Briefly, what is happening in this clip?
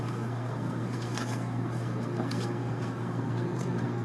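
Inside a 485-series electric train moving off slowly: a steady low hum with a faint rumble, and a few sharp clicks.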